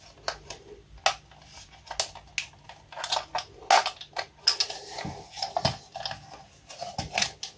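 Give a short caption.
Small screwdriver prying at the snap-together plastic shell of a cheap UV nail dryer, giving irregular plastic clicks, scrapes and creaks.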